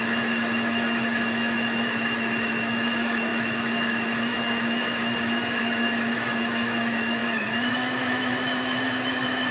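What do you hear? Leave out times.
A few knocks.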